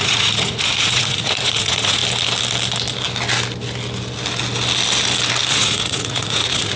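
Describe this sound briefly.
Small plastic zip bags crinkling as gel beads are poured from them into a bowl of glitter slime, with the beads pattering onto the slime in many small ticks.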